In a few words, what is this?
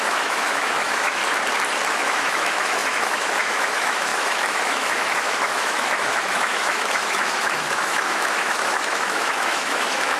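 applause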